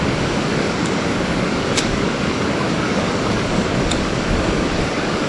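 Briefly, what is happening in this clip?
Mountain stream water rushing steadily over rocks.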